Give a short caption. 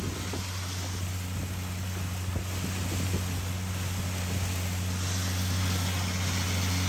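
Fishing boat's engine running steadily while trolling, a constant low drone, with wind and water noise over it.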